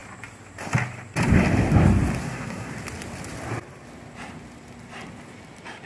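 Gasoline dumped from a bucket onto a burning printer catching fire in a loud whoosh: a sharp knock about half a second in, then a deep rushing burst that fades away over about two seconds.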